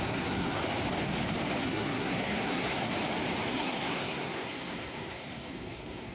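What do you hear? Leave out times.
Sea surf breaking and washing in around the shallows.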